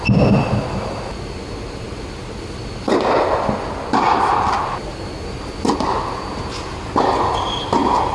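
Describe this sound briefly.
Tennis rally on an indoor court under an air-supported dome: sharp pops of rackets striking the ball and the ball bouncing, about seven in all at uneven intervals, each with a short echo.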